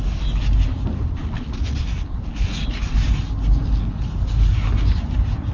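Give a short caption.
Gloved hands wiping the aluminium housing of a Ford Transit diesel vacuum pump.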